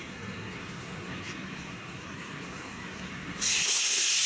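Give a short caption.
Air hissing out of a tractor's rear tyre through its opened valve stem, as the tyre is deflated before being filled with water ballast.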